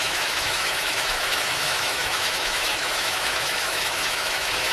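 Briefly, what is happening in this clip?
Chicken pieces sizzling steadily as they fry in a stainless steel pan, with the sizzle swelling several times as a spatula stirs and turns them.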